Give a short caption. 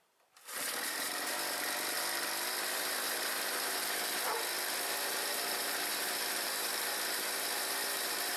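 Husqvarna 125R string trimmer's two-stroke engine running warm after a carburettor cleaning.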